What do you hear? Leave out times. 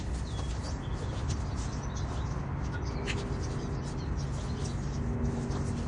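A few faint, sharp snips at irregular intervals: hand pruners and loppers cutting small plum-tree shoots back during pruning.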